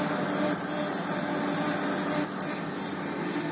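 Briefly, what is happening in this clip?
MultiCam CNC router spindle running and cutting grooves into sheet-stock panels.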